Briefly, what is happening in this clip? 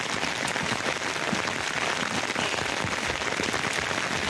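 Steady rain falling: a dense, even hiss with many small drop ticks.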